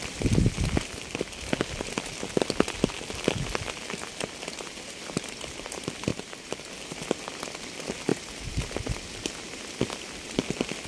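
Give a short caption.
Steady rain, an even hiss full of quick individual drop ticks.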